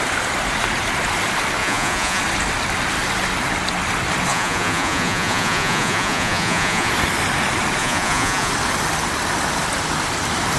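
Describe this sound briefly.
Steady rush of river water flowing around the wading riders and the half-submerged dirt bike.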